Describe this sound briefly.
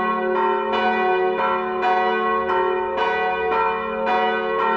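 Church bells of a brick church tower swinging and ringing together in a peal, with the bells tuned to F-sharp and A-sharp among them.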